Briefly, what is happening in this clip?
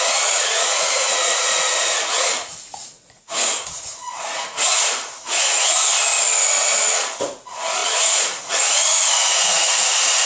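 Tamiya Frog RC buggy's electric motor and gearbox whining in stop-start throttle bursts, the pitch rising and falling as the car accelerates and spins doughnuts on a hard kitchen floor.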